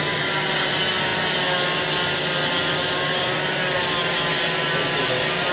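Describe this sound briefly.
Electric oscillating cast saw running steadily as it cuts through a cast on the forearm, a high motor whine with a slight wavering in pitch as the blade meets the cast.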